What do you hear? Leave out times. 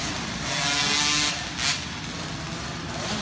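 KTM 50 two-stroke minibike engines revving through the race.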